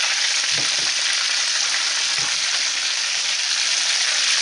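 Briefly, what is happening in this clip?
Flour-coated chicken drumsticks frying in hot oil in a pan on the stovetop: a steady crackling sizzle, with a few brief knocks from utensils or the pan.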